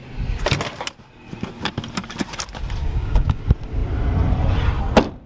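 Handling clatter and clicks around a Nissan 350Z with its rear hatch open, ending in one sharp thud of a body panel shutting about four and a half seconds in.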